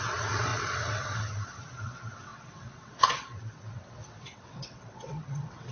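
A person eating by hand and chewing, with small wet mouth clicks and one sharp click about three seconds in, after a steady hiss that fades out about one and a half seconds in.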